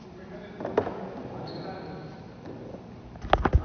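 Basketball bouncing on a hardwood gym floor in a large echoing hall: a single bounce about a second in, then several quick, loud bounces near the end.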